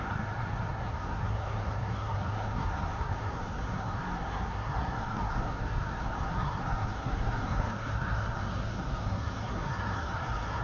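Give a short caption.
Steady low engine-like drone with a few faint steady tones over it, like a distant idling motor.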